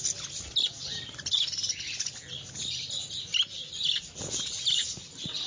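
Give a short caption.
A flock of budgerigars chattering in a cage: many short, high chirps and warbles overlapping without a break.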